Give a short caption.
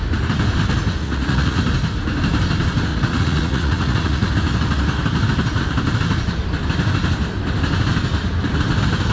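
Freight train of boxcars and tank cars rolling past: a steady rumble of steel wheels on rail, with clickety-clack repeating as each car's wheels cross the track.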